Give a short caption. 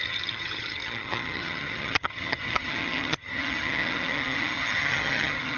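Off-road motorcycle engine heard from a camera on the bike while racing, its pitch rising and falling as the throttle opens and closes, with wind noise on the microphone and a few sharp knocks from bumps in the track.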